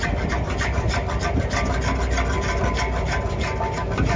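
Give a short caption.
Long-handled metal wok spatula scraping and stirring sliced pork in a large steel wok, with rapid, repeated scrapes of metal on metal over the bubbling pan. Underneath runs the steady low rumble of the gas wok burner.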